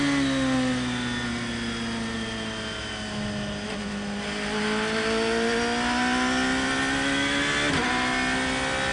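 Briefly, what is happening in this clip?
Radical open-cockpit race car's engine at high revs, heard from the cockpit.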